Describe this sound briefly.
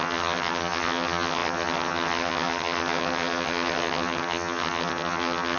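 Shallow river running steadily over rocks and small rapids.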